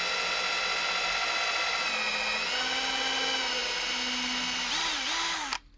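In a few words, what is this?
drill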